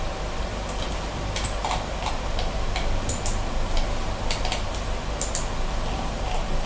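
Computer mouse clicking, a dozen or so sharp clicks at irregular intervals, some in quick pairs, over a steady low hum.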